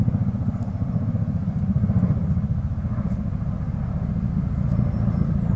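A steady low rumbling noise with a rapid flutter in it.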